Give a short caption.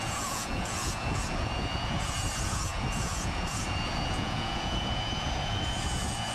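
Flexible-shaft rotary tool running with a steady high whine while its burr grinds cork.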